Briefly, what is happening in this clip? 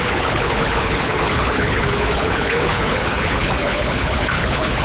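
Heavy rain pouring steadily. Under it, a Whelen 2904 outdoor warning siren wails faintly on its wail signal, its pitch slowly rising and falling over and over, sounding a tornado warning.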